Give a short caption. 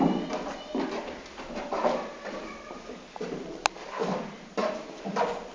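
Irregular knocks and thuds.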